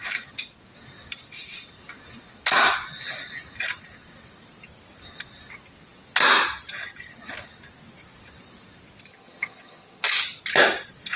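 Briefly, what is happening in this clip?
Zorki-4 rangefinder camera's cloth focal-plane shutter being wound and released over and over.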